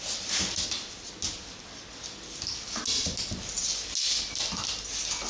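Dogs at play: a run of short, high-pitched yips and whimpers, loudest about two and a half and three and a half seconds in, with scrabbling on a wooden floor.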